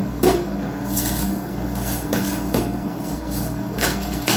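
Light knocks and clicks of kitchen bowls and containers being handled on a countertop as more breadcrumbs are added to the breading bowl, about half a dozen scattered taps over a faint steady hum.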